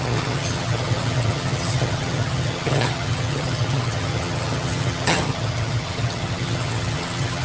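Steady low rumble of a gas burner under a large stainless steel pot, with two short sharp clicks about two seconds apart near the middle.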